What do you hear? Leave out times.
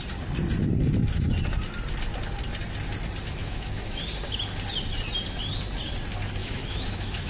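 Birds chirping at dawn.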